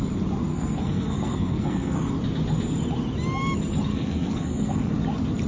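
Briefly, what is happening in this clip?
Outdoor ambience.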